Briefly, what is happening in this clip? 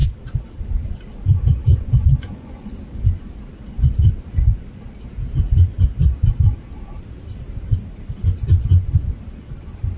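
Pencil sketching on paper: a quick, irregular run of short scratching strokes, each with a low thud.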